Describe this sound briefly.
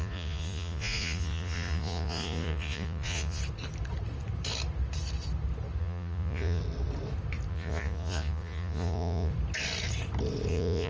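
Two dogs play-wrestling on a rug: irregular breathing, snuffling and mouthing noises with scuffling and a few sharp clicks, over a steady low hum.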